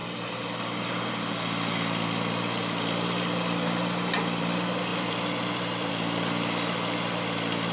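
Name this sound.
excavator engine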